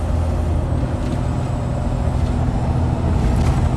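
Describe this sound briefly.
Steady low drone of a semi-truck's diesel engine and road noise, heard from inside the cab at highway speed, with a couple of brief knocks.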